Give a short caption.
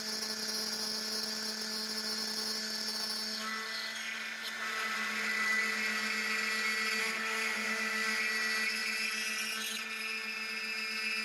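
CNC router spindle milling marble with a water-cooled bit: a steady motor hum under a continuous grinding cutting noise.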